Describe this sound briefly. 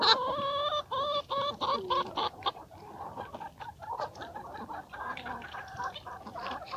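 A flock of free-range hens clucking continuously in rapid, pulsed runs of calls.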